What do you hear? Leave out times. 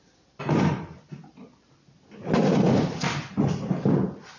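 Handling noise.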